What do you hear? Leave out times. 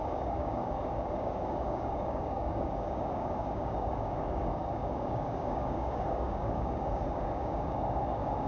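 Commuter train running at steady speed, heard from inside the car: an even rumble and rolling noise from the wheels on the track, with no announcements or braking.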